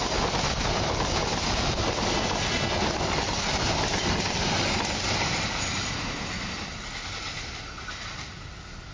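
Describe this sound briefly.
Diesel-electric locomotive hauling a passenger train passes at speed.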